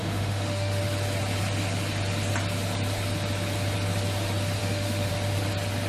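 Steady rushing roar of a restaurant gas wok range, with a low hum and a thin steady whine running through it.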